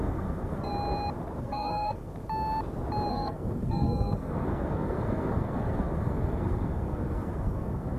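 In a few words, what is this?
variometer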